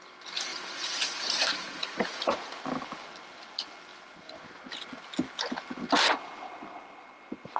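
Footsteps and brush in dry leaves and undergrowth: scattered crunches, snaps and rustles, the loudest a rustle lasting about half a second around five and a half seconds in.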